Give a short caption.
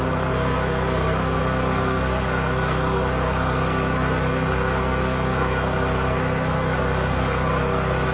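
Great Circle USA mini wood chipper's small gasoline engine running steadily with nothing being fed, an even unchanging engine note with no load.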